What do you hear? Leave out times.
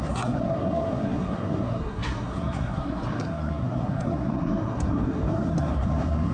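Jet airliner's engines spooling up for the takeoff roll, heard inside the cabin: a deep, steady rumble with a thin whine slowly rising in pitch.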